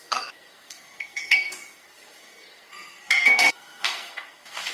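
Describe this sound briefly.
Dishes, mugs and cutlery clinking and the dishwasher's wire racks rattling as the racks are loaded and handled.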